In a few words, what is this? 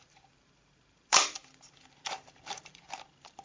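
camera shutter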